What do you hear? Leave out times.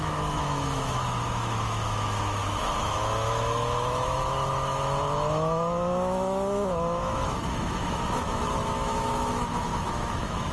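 Triumph Street Triple RS's 765 cc inline-three engine being ridden hard.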